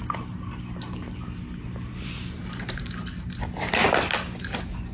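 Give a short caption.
Handling noise of a foil cat-treat packet as a kitten paws and licks at it.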